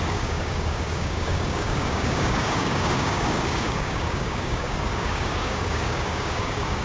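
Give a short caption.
Ocean surf: waves breaking and washing up.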